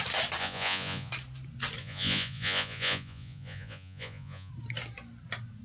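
Paper rustling and crinkling as an envelope and a folded note are handled and opened: a quick run of crackles that thins to a few scattered ticks after about three seconds.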